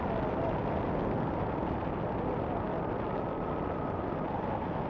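Paramotor engine and propeller running steadily in powered flight, a loud even noise with no change in pitch.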